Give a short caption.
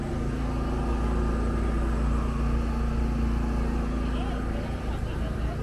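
Busy street ambience: a steady engine hum and low rumble, with people talking in the background.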